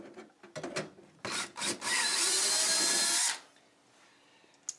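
Cordless drill backing out a quarter-inch hex-head screw from the freezer's rear panel. A few light knocks come first, then the drill runs for about a second and a half with a faint whine and stops suddenly.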